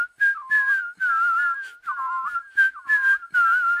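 A person whistling a bright, bouncy tune in short phrases of quick notes, each note starting with a breathy puff.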